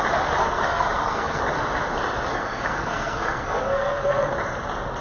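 Audience applauding, a dense patter of clapping that eases slightly, with a brief faint tone about four seconds in.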